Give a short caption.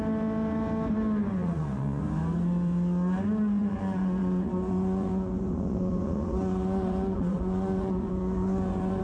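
Race car engine heard from inside the cockpit, running hard under load.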